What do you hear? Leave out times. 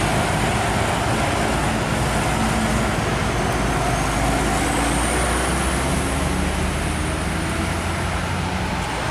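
Heavy diesel truck engines running under load.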